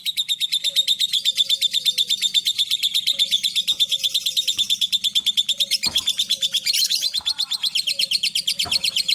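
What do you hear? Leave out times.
Lovebird giving a long, unbroken ngekek: a very rapid, high-pitched chattering trill that runs on without a pause, with a few sharp clicks scattered through it.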